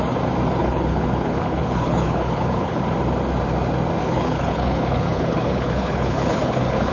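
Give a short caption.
A vehicle engine idling steadily, a low even hum under a constant hiss.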